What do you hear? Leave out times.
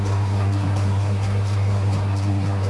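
International 1256 tractor's diesel engine running steadily under load, driving a New Holland 790 forage chopper through the PTO as it picks up and chops windrowed hay.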